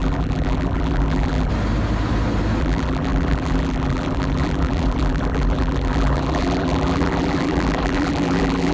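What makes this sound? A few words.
diesel railcar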